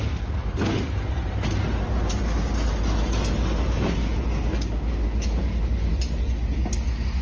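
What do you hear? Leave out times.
A GE B40-8 diesel locomotive running light past at low speed.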